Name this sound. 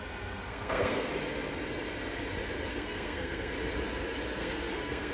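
air fryer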